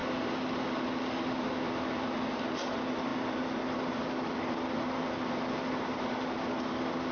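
A steady fan hum and hiss, with a single sharp click about two and a half seconds in, around when the TIG torch's arc is shut off.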